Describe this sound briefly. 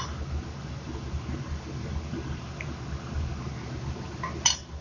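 Frying pan on a gas stove grate.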